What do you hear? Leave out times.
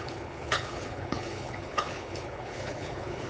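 Hands kneading and squishing minced mutton mixed with spices in a steel bowl, faint, with a few light clicks against the bowl.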